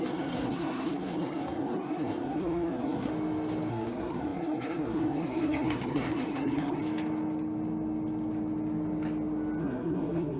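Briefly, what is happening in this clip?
Volvo 7000A CNG articulated bus driving, heard from inside the passenger cabin.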